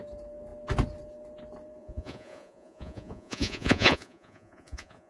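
Chinese diesel heater starting up: its fan motor runs slowly with a steady whine whose pitch creeps up slightly, while its fuel pump clicks under the floor. Louder clicks and knocks of handling sound over it, the loudest a cluster about four seconds in.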